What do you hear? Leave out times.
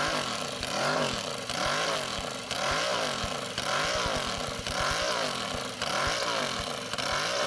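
Ducati TT2 racing motorcycle's V-twin engine idling steadily.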